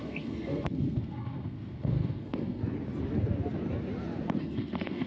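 Aerial firework shells bursting: about four sharp bangs spaced a second or two apart, with a brief spatter of smaller pops between them, over the steady chatter of a beach crowd.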